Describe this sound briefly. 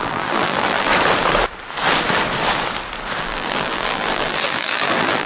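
Footsteps on gravel and the handling of a packed dome tent: the carry bag being opened.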